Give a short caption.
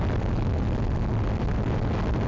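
Cheerson CX-20 quadcopter's electric motors and propellers running steadily in flight, a loud, even low hum picked up close by the camera carried on the drone.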